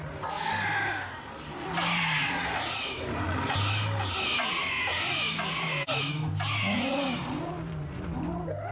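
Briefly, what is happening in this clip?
Sound-designed dinosaur calls from a Torosaurus herd being harassed by dromaeosaurs: a steady stream of short, arching bellows and grunts.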